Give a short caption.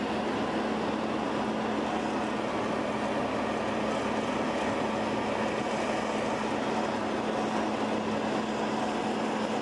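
Cessna 172's four-cylinder Lycoming engine and propeller running steadily, heard from inside the cabin with wind noise, at reduced power on approach to a grass strip.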